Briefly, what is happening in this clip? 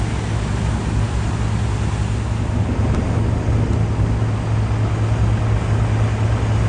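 Boat engine running steadily with a constant low drone.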